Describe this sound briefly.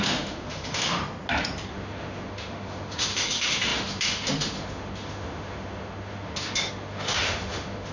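Clothes and hangers being handled and moved on a shop rack: irregular clicks, knocks and light clatters, some with a brief metallic ring, over a steady low hum.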